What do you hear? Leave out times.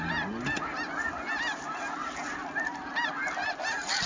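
Snow geese calling.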